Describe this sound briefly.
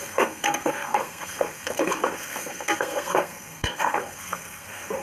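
A metal spoon scraping and stirring chicken pieces in masala around an aluminium pot in quick repeated strokes, over a frying sizzle.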